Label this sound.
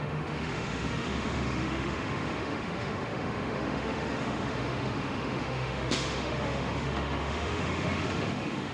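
train horn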